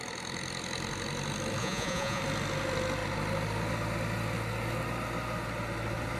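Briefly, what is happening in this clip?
Kubota farm tractor's diesel engine running steadily under load as its rear rotary tiller churns a flooded rice paddy, with a wavering whine over the engine note.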